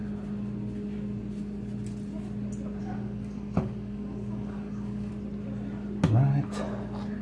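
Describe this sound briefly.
A steady electrical hum with a pulsing low undertone throughout, broken by a few light clicks and knocks as seasoning shakers are handled and set down on a granite countertop.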